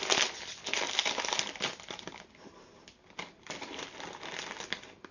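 Plastic snack bag crinkling as it is worked open by hand, loudest in the first two seconds, then lighter rustling as it is handled.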